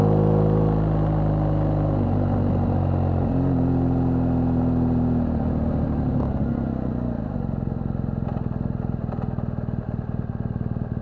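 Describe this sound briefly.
BMW R1200GS flat-twin boxer engine pulling a motorcycle uphill, its revs climbing and dropping again and again through the bends.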